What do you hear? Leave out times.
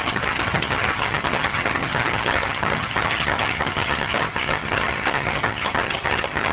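Audience applauding.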